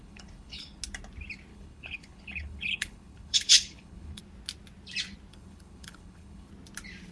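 Cockatiels chirping in short, high calls, the loudest about halfway through, with scattered sharp clicks in between.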